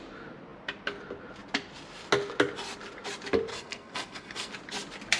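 Handheld pipe cutter being worked around a black ABS drain pipe to cut it to length: irregular clicks and scraping, with a quicker run of clicks near the end.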